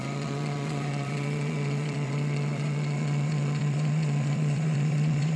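Sun distributor tester running with its built-in vacuum pump just switched on: a steady low hum that slowly grows louder, over the fainter whirr of the tester spinning a 1967 Oldsmobile 4-4-2 distributor. The pump is drawing vacuum on the distributor's vacuum advance unit for the advance test.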